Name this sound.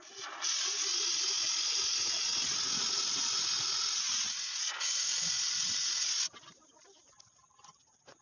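gas hiss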